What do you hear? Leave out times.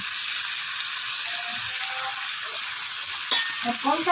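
Noodles frying in an iron wok (kadhai) with a steady sizzle as sauces are added.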